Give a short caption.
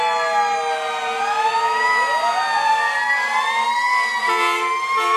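Several fire trucks' sirens wailing at once, their rises and falls overlapping out of step.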